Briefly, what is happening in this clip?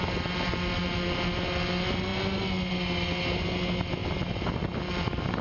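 Multirotor drone's electric motors and propellers buzzing steadily, heard from the camera it carries, with light wind noise; the pitch shifts up and down a few times as it manoeuvres.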